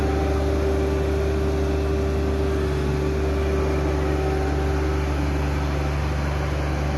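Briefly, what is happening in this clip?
Diesel engines of asphalt road-surfacing machines, a paver and a small twin-drum roller, running steadily at a constant pitch.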